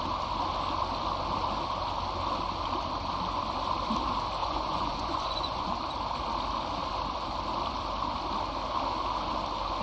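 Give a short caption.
Floodwater of a swollen, muddy creek rushing steadily over and around fallen tree trunks.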